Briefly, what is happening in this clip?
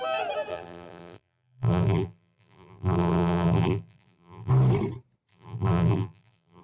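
Male lion roaring.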